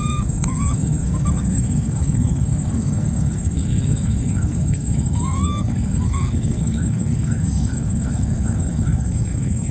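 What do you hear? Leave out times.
Baby monkey giving short, arched, squeaky calls in small groups of two to six, over a steady low rumble and a steady high insect-like drone.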